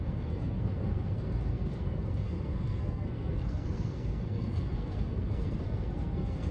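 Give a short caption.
Steady low background rumble of room ambience.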